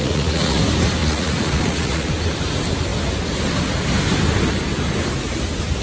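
Sea waves breaking and washing over shoreline rocks, a steady rushing noise under a low rumble of wind buffeting the microphone.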